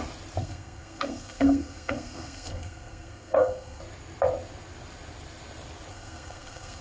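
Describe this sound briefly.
Mushrooms frying in hot oil with garlic.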